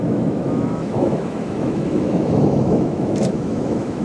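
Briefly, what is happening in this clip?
Thunder rumbling in long, rolling swells over a steady hiss of rain.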